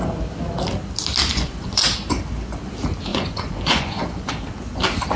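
Close-miked chewing of raw cucumber slice, with a handful of crisp crunches, the two loudest about one and one and a half seconds in.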